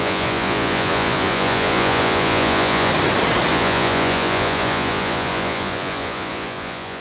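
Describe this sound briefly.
Water rushing over a small dam and down a rocky cascade.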